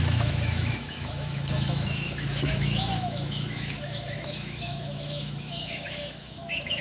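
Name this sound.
birds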